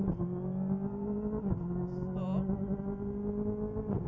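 Ford Fiesta R5 rally car's turbocharged four-cylinder engine heard from inside the cabin, pulling under load with its pitch climbing slowly. The pitch dips sharply with a short knock just after the start and again near the end, as at quick gear changes.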